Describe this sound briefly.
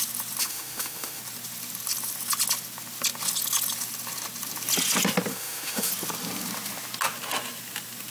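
Teddy bear hamster scrabbling and digging in the litter of a corner litter pan and the surrounding wood-shaving bedding: faint, irregular bursts of scratching and rustling.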